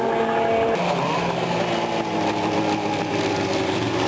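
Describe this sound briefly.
Snowmobile engines running hard, their pitch climbing steeply as a sled accelerates and dipping and rising again as sleds pass.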